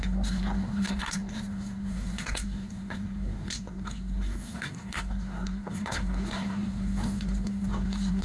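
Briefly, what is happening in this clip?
Close-miked eating of cooked giant freshwater prawns: wet chewing and lip smacks, and irregular sharp cracks and crackles as the prawn shells are broken apart and peeled by gloved hands. A steady low hum runs underneath.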